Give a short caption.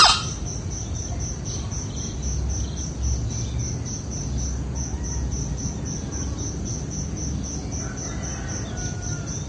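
Green junglefowl rooster crowing.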